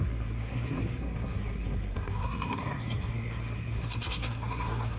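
Goats bleating a few times, short calls over a steady low rumble.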